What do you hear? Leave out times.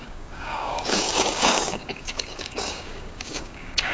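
A person slurping ramen noodles and chewing, with several noisy slurps.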